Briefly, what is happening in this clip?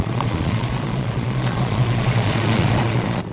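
Small Baltic Sea waves washing against granite boulders at the water's edge, with wind rumbling on the microphone and a low steady hum underneath.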